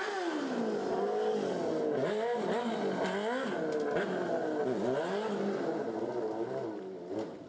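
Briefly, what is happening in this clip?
Stunt motorcycle's engine revving hard and dropping back again and again, its pitch sweeping up and down.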